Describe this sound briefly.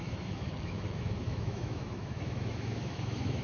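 Steady engine and road noise of slow, dense city traffic, with a large bus running close alongside.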